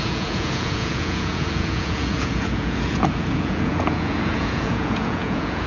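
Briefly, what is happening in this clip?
Claas Jaguar 970 self-propelled forage harvester running under load as it chops maize, a steady machine drone with a constant whine over a deep hum.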